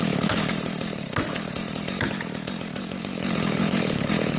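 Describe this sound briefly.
Chainsaw running as it cuts into a large birch trunk.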